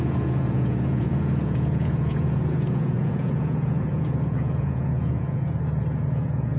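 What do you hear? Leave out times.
Shantui SD16 crawler bulldozer's diesel engine running steadily under load as the dozer pushes earth.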